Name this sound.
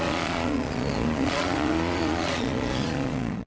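car engine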